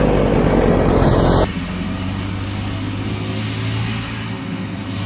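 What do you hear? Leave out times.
1967 Ski-Doo Olympic snowmobile's 250cc single-cylinder two-stroke engine revving up and down as the sled pulls away.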